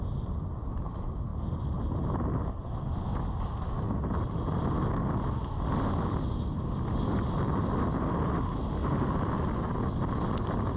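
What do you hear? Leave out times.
Wind rushing over an action camera's microphone as the skier speeds downhill, with the skis running and scraping over the packed snow. The noise is loud and steady and swells a little in the turns.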